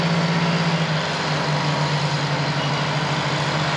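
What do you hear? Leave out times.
Twin GM Detroit Diesel 6-71 two-stroke diesel engines of a Euclid TC-12 crawler dozer running. The engine speed steps up and down several times as the dozer works.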